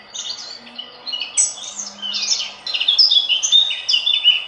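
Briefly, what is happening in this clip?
Small birds chirping and singing in bursts of quick, high notes.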